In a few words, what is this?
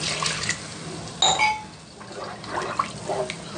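cooking pan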